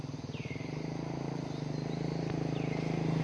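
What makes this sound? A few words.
engine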